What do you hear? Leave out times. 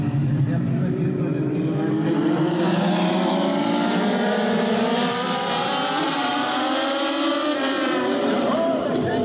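A pack of Legends race cars, with small Yamaha motorcycle engines, running together on the track.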